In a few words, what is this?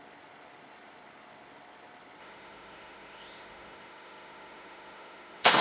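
rifle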